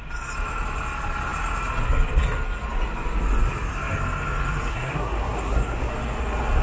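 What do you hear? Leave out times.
A bus jolting along a very bumpy dirt road: a heavy low rumble of engine and road noise that swells and eases, with knocks and rattles from the bodywork over the bumps.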